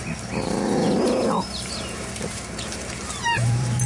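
A dachshund puppy makes a short, rough growling sound about a second long, rising in pitch at its end, as it plays with its toy.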